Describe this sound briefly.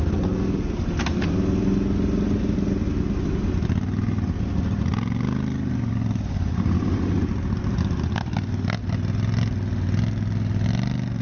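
ATV engine running and revving up and down repeatedly as the quad works over rough ground, with scattered knocks and clatter.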